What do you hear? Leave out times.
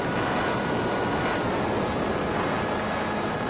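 Electric motor and propeller of an EasyStar foam RC plane running under power during launch and climb, buried in heavy wind rush.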